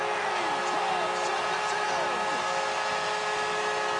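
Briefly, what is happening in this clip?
Arena goal horn blaring one long steady chord, with a cheering crowd whooping and yelling under it, signalling a home-team goal.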